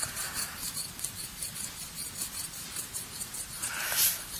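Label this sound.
pencil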